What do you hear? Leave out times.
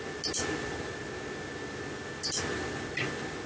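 Computer mouse button clicks.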